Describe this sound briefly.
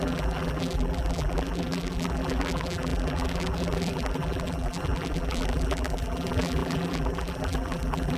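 Walkera Tali H500 hexacopter's electric motors and propellers running steadily in flight, heard from its on-board camera, with wind buffeting the microphone.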